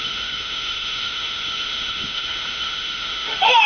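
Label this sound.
baby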